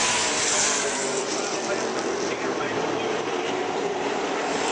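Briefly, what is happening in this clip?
A pack of super late model stock cars racing on an oval, their V8 engines running loud and continuous.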